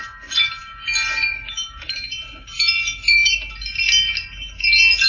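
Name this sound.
wind chimes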